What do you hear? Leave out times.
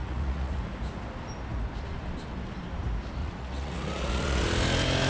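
Steady low city street traffic rumble.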